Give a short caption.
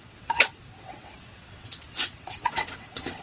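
A metal spoon scraping and clinking against a tin can and a stainless steel mixing bowl as thick sweetened condensed milk is spooned out of the can into the bowl, in scattered irregular clicks and clanks.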